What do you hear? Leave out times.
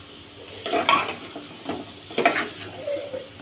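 A spoon scraping and clicking against a metal pot while it stirs potato chunks being fried in thick, sizzling masala.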